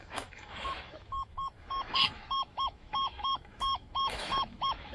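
XP Deus II metal detector sounding its target tone: a dozen short, high beeps, about three a second, as the coil is swept back and forth over a buried metal object reading 80 on the display, ziemlich laut, a strong shallow signal. The last beeps drop lower and fall in pitch as the coil moves off the target.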